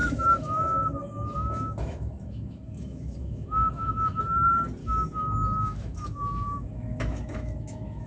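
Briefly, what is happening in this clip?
A person whistling a tune in two short phrases of stepping notes, with a few light knocks and rattles of wires being handled.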